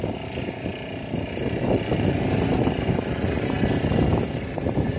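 A motorboat's engine running steadily as the boat passes offshore, with wind buffeting the microphone.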